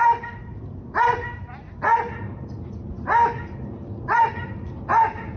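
A dog barking six times, roughly a second apart.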